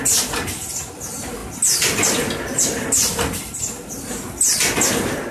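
Paper tube rolling machine running through its cycle: a falling hissing swish followed by a clatter, repeating about every second and a half.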